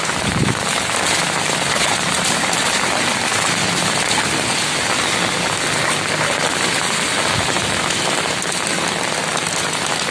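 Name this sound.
rain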